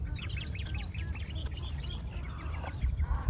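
Birds calling, a dense chatter of many short overlapping calls, over a low rumble.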